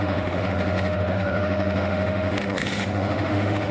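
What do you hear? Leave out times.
Formula 1 tunnel boat's outboard racing engine running steadily, its pitch wavering slightly, heard on board over a rush of wind and water.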